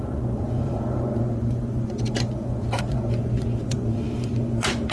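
Small magnetic screwdriver driving a screw into the side of a metal optical-bay hard drive caddy: a few light clicks of metal on metal, with one sharper click near the end, over a steady low hum.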